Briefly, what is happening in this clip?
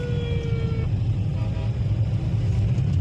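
Steady low rumble of a car's engine and road noise heard from inside the cabin in slow traffic.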